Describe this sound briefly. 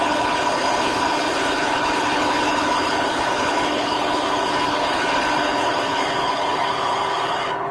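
Bowl gouge cutting the tenon off a wooden bowl spinning on a lathe: a steady scraping hiss of the cut over the lathe's steady running tone.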